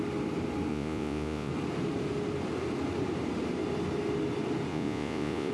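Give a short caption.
Diesel engines of emergency rescue trucks idling at close range: a steady engine rumble with a steady hum.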